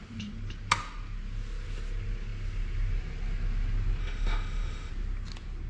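Tableware clinking and knocking on a dinner table: a few sharp clinks of glass, plates and cutlery, the loudest near the end as a juice glass is handled, over a low steady hum.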